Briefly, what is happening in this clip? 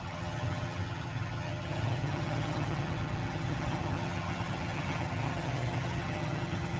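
Ford Explorer's 4.6L V8 engine and exhaust running while driving, with tyre and road noise, heard from a camera mounted under the frame. The low drone holds a steady pitch, easing off briefly a few times.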